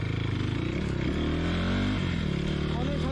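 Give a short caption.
Dirt bike engine running as the bike rides over a gravel track.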